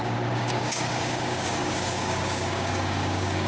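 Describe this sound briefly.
Diesel railcar's engine running under power as the train pulls away, heard from inside the car.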